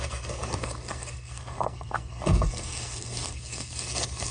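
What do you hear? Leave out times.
Rustling and scattered light clicks of a small cardboard box and its foam packing being handled as a new power window switch is taken out.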